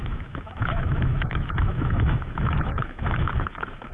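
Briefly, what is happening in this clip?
Wind buffeting the microphone in uneven gusts, with scattered light taps of raindrops on the camera.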